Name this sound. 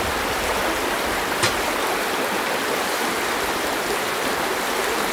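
stream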